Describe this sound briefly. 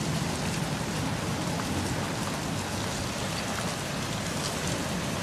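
Steady rain falling on wet pavement and standing floodwater.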